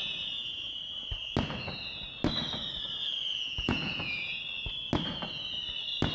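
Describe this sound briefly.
Aerial fireworks display.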